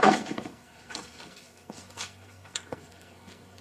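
Steel hand tools scraping and clinking against a welded part held in a bench vise while weld spatter is cleaned out of it. A short burst of scraping strokes comes at the start, then a few scattered light clicks.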